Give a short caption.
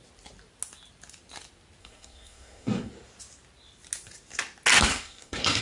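Small plastic tubs of modelling clay being opened and the clay unwrapped: crinkling and tearing of plastic film and seals, with sharp clicks.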